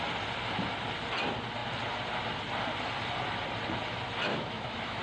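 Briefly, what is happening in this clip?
Machinery engine running steadily.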